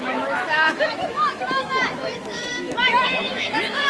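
Distant voices of soccer players and spectators calling out and chattering across an outdoor field, scattered and fairly high-pitched.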